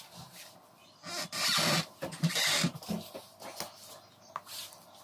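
A small metal bottle cap pressed down through donut dough onto a wooden board to cut the hole, with a scratchy scraping for about a second and a half and a few soft handling clicks.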